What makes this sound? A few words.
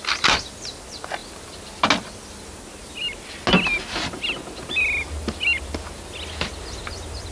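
object handling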